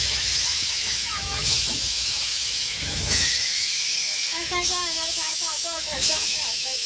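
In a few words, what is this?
steam locomotive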